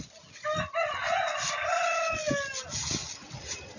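A bird's single long call, held for about two seconds and dropping off at the end, over the crinkle and light knocks of plastic wrapping being handled.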